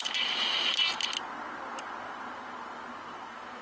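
A quick run of light clinking and rattling clicks for about the first second and a half, then only faint room hiss.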